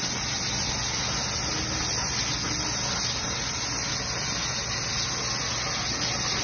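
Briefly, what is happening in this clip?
CNC plasma cutter torch cutting sheet steel: the arc and its air jet make a steady, high-pitched hiss without a break.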